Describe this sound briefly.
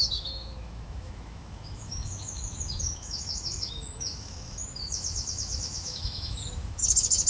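European robin singing.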